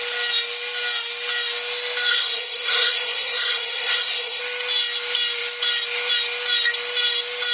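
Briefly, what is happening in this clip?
Handheld rotary tool running at high speed with a steady whine, its carving bit grinding into soft wood with a gritty rasp that rises and falls as it is worked.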